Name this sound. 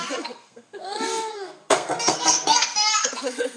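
baby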